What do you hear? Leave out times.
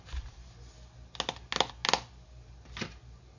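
Packaging handled by hand.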